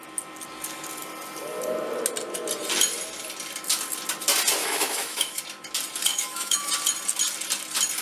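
Metal coins clinking and clattering in a coin pusher arcade machine as they drop onto the moving pusher shelf and shunt against each other, over a faint steady machine hum. A short low hum comes about two seconds in, and the clinks come thicker in the last few seconds.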